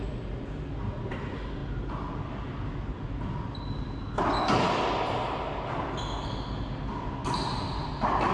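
Racquetball rally: the ball cracking off racquets and smacking against the court walls and floor, each hit echoing loudly in the enclosed court. The hits come irregularly, a few lighter ones early and the loudest about halfway through and near the end.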